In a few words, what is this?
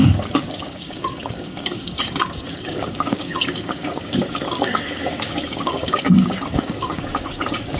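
liquid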